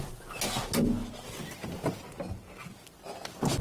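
A tractor cab door's latch clicks open, followed by two more knocks as someone climbs out of the cab. Near the end, wind buffets the microphone.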